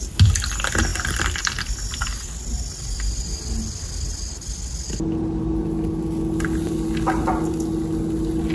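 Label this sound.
coffee grinder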